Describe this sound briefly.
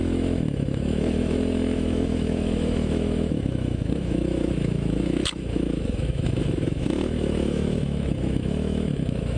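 KTM 530 XC-W dirt bike's single-cylinder four-stroke engine, revving up and down without a break while riding a rough trail.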